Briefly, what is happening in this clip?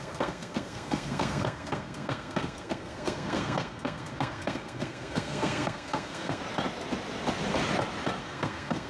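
Double-headed steam train passing close by: two steam locomotives and their coaches.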